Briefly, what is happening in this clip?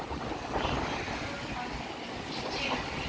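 MMTS suburban electric train running on the rails, with a steady rumble and wheel clatter.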